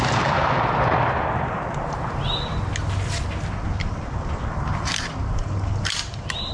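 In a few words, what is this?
shotgun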